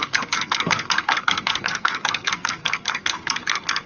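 Spiral coil whisk beating eggs in a ceramic bowl, the wire clicking against the bowl in a quick, even rhythm of about eight strokes a second, whisked until slightly frothy.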